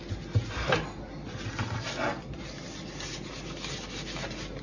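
Light handling noise while plating fried banana fritters: faint rubbing with a few soft knocks in the first couple of seconds, then only faint rubbing.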